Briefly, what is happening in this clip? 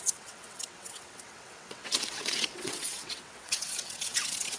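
Clear adhesive tape being picked at and peeled off a cardboard figure box.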